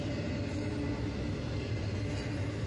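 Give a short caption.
Double-stack intermodal freight train's well cars rolling past close by.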